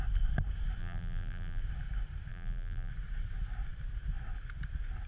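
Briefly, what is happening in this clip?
Wind rumbling on the microphone of a pole-mounted action camera carried at speed by a kite-towed skier, over the hiss of skis sliding on snow.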